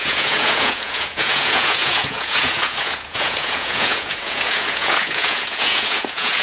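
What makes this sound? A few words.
plastic wrapping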